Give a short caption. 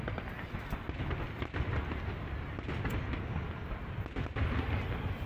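Aerial fireworks display: shells bursting in a continuous barrage of booms and crackles, with no pause.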